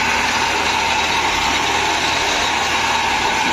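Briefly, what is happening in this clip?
Steady, unchanging machine drone with a constant hum.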